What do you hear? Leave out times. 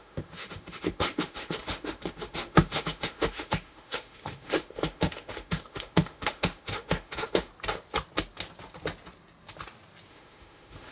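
Hands kneading and squeezing a large lump of slime and putty mixed with Floam foam beads.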